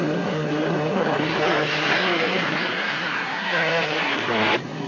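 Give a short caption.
Piston engines of propeller transport aircraft running at takeoff power: a steady drone.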